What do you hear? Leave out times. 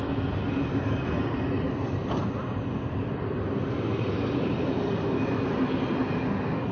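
ONCF passenger coaches rolling past on the rails.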